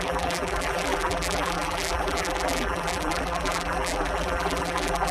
Scarning Meadow, Scarning, Dereham, Norfolk - Bubbling stream
Scarning Meadows is a County Wildlife Site with public access within a broad, shallow valley of a small tributary of the River Wensum. It had been raining for several days and the stream was flowing strongly. Recorded with a Zoom H1n with 2 Clippy EM272 mics arranged in spaced AB.
England, United Kingdom, 26 May 2021